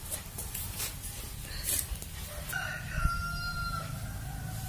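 A bird calls once, a long call held at one steady pitch for over a second, starting a little past halfway. Faint clicks and a soft knock come around it.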